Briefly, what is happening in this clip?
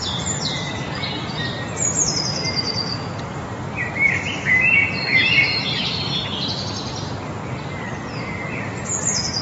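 Songbirds singing, with repeated falling trilled phrases and short chirps, over a steady low background hum. A few brief knocks or rustles sound through it.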